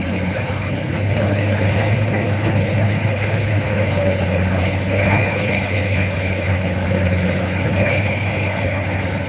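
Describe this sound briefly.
Diesel engines of a hydraulic excavator and a dump truck running steadily.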